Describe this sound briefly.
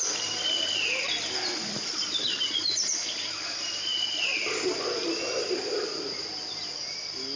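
Forest birds calling over a steady high-pitched insect drone.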